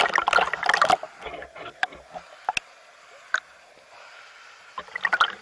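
River water sloshing and splashing around a camera dipped at the water's surface, loudest in the first second and again about five seconds in, with a few sharp clicks between.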